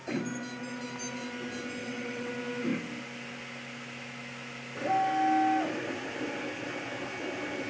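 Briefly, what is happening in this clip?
MakerBot Replicator 2 3D printer's stepper motors.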